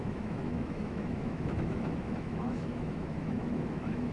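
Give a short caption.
Running sound aboard a JR West 225 series 0 electric train at speed: a steady low rumble of wheels on rail with motor hum.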